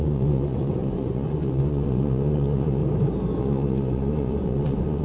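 Fishing boat's engine running steadily with a low rumble.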